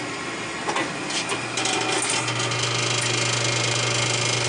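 Plastic lid and seat of an Incinolet electric incinerating toilet being handled on its loose stainless top: a sharp knock at the start, another about a second in, and a few lighter clicks after, over a steady low hum.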